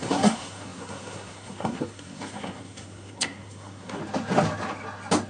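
Potterton Kingfisher 2 gas boiler running, a steady low hum under scattered clicks and knocks from hands handling its casing and controls.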